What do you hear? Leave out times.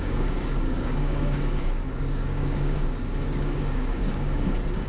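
Bobcat E42 mini excavator's diesel engine running steadily while the digging arm works.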